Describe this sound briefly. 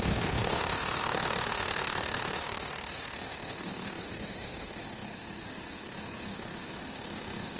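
Large rotary hammer driving a long bit into a cement-parged masonry house wall.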